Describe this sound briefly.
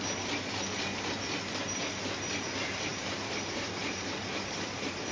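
Biscuit packing line running: its vibratory feeder and conveyors make a loud, steady, fast rattle as the biscuits are shaken along the chutes, with a thin high-pitched whine over it.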